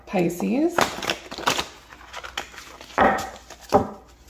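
Tarot deck shuffled by hand: cards slapping and rustling against each other in several sharp strokes spaced about a second apart.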